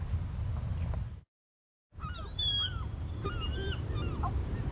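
A juvenile bald eagle calling: a run of short, high, squeaky whistled notes in quick succession, starting about two and a half seconds in, over a low steady rumble. Before the calls the sound cuts out briefly.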